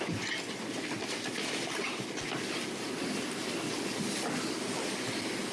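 Courtroom room noise: a steady noisy hum with frequent small irregular clicks and rustles picked up by the courtroom microphones while the verdict form is handed over.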